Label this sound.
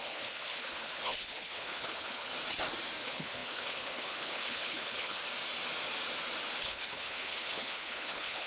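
vacuum cleaner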